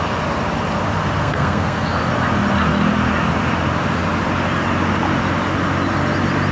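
PESA SA134 diesel railbus approaching slowly with a steady low engine hum; near the end its engine note rises in pitch and gets louder as it draws near.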